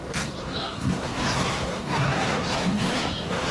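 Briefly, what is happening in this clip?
A paintbrush scrubbing across bare brickwork in quick repeated strokes, brushing salt neutralising cream onto the wall.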